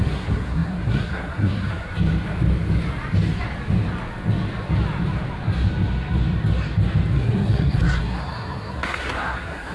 Luzhou, New Taipei City - walking in the Street
Traditional temple Festival, Traffic Noise, Binaural recordings, Sony PCM D50 + Soundman OKM II
New Taipei City, Taiwan, 22 October 2013, 17:33